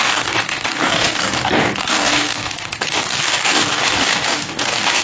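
A foil-lined snack packet crinkling as it is cut open with scissors and then pulled apart by hand: a continuous, irregular dry crackle of thin metallised plastic.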